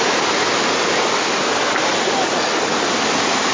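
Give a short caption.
Waterfall on a mountain stream, water cascading over boulders in a steady, unbroken rush.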